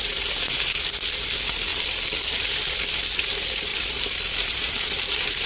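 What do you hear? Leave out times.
Food sizzling steadily in oil in a frying pan, with a few light clicks of a utensil against the pan.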